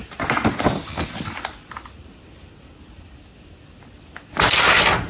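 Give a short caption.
Hands handling thin plastic protective sheets and wall-mount parts in a cardboard box: rustling with light clicks and taps.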